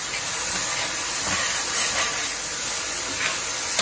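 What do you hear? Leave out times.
Sliced mushrooms frying in a hot cast-iron skillet with butter and steak drippings: a steady sizzle with occasional light taps.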